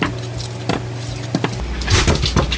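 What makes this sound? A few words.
spoon and bowl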